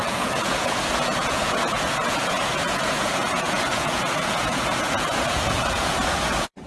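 Hot thermal spring water rushing and churning over a small concrete weir and down its channel, a loud steady rush of white water. It cuts off suddenly near the end.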